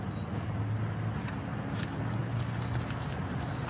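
Steady low hum of an idling vehicle engine, with faint rustling and small knocks as items are pulled out of a nylon backpack.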